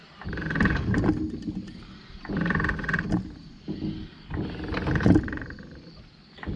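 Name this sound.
floor jack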